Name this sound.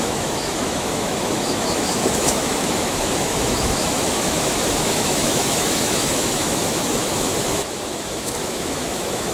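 wind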